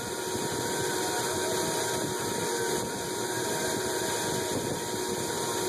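KMG belt grinder running steadily, with the steel cleaver blade held against the moving abrasive belt and ground.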